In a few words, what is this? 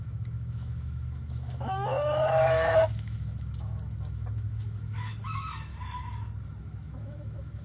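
rooster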